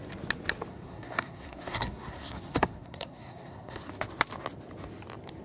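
A string of irregular sharp clicks and crackles, in loose clusters, over a faint steady hiss.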